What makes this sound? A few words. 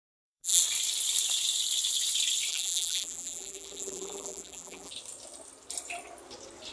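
deep frying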